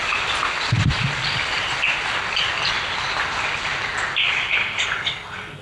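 Audience applause dying away, thinning to scattered claps, with a low thump about a second in.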